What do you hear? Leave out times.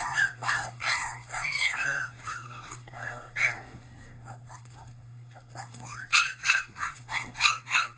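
A litter of three-week-old Australian Shepherd puppies whining and crying: many short, high, rising-and-falling squeals that overlap each other.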